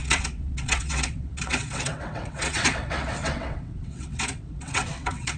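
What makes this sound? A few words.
oscilloscope knob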